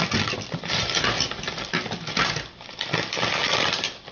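Ruffles Double Crunch ridged potato chips being shaken out of their foil bag onto a paper plate: a dense, irregular clatter of chips hitting the plate, mixed with crinkling of the bag, in two goes with a short pause about two and a half seconds in.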